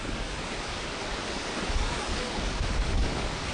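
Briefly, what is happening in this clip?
Wind buffeting the microphone.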